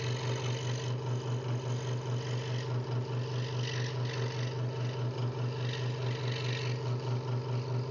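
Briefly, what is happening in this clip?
Hegner Multicut 2S scroll saw running at steady speed, its blade stroking up and down through a thin wooden board. A steady hum with a fast, even chatter from the blade strokes.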